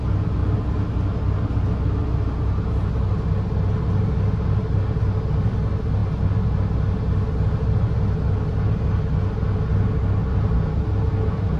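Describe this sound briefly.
Steady cabin noise inside a 2017 Gillig Low Floor BRT 40-ft transit bus: engine and running noise with a steady hum, unchanging throughout.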